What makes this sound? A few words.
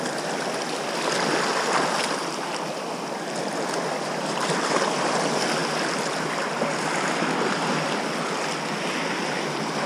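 sea waves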